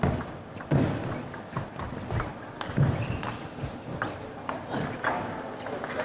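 Table tennis doubles rally: the ball clicking off rubber bats and bouncing on the table in a quick, irregular run of sharp knocks. The two loudest hits, about half a second in and about two and a half seconds in, carry a heavier thud beneath.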